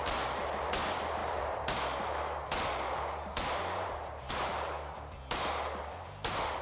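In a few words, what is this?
pistol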